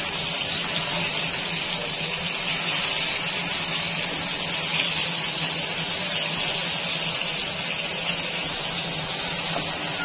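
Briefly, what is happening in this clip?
Bombil (Bombay duck) fish shallow-frying in hot oil in a nonstick pan over a full gas flame: a steady, high-pitched sizzle.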